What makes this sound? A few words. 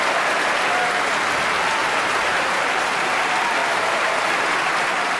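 applause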